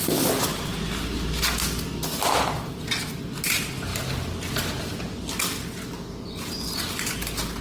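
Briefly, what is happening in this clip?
Dishes, pots and cutlery knocking and clinking at a kitchen sink during hand dishwashing: a handful of separate sharp knocks.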